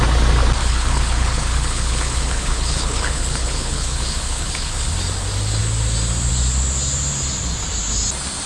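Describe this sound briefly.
Low engine rumble of a vehicle.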